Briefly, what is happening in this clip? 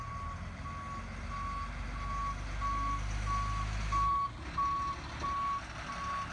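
1998 Blue Bird GMC CV200 school bus's Caterpillar 3116 inline-six diesel running as the bus manoeuvres.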